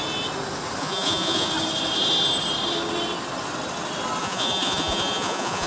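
Busy street traffic: engines and tyres running as a steady wash, with vehicle horns sounding over it, one long blast from about one to three seconds in and a shorter one near five seconds.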